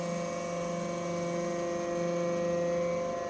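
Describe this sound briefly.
Hydraulic metal briquetting press running, its hydraulic power unit giving a steady hum. Over it come scattered metal knocks and clanks as briquettes are pressed and pushed out.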